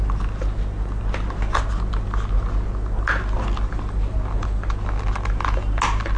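Small plastic clicks and rustling as a wiring harness and its plastic fuse box are handled, with two sharper clicks, about three seconds in and near the end, over a steady low hum.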